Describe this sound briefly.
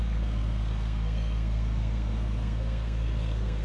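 Diesel engine of a Hoa Mai truck loaded with acacia logs running steadily as it works along a dirt hillside track.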